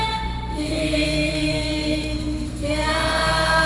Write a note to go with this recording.
A group of college students singing, Anti-Nuclear Power, Zoom H4n+ Soundman OKM II